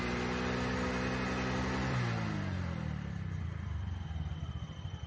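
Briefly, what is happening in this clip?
Motorcycle engine running, its rear wheel spinning the pulley of a 220 V AC alternator under test.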